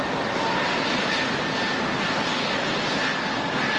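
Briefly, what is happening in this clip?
Turbofan engines of a jet airliner, loud and steady: a dense rush of engine noise with a high whining tone running through it.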